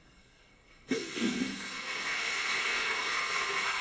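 Audience applause starting abruptly about a second in and keeping up steadily, with a short shout near its start.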